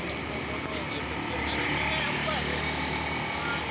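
Steady low rumble of running vehicle engines, swelling slightly in the middle, with faint voices of people nearby.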